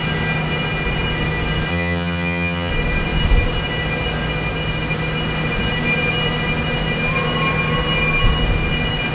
Freeport, Birżebbuġa, Malta - cranes, machines at work
at the Freeport entrance, Birżebbuġa, Malta, cranes moving
(SD702 DPA4060)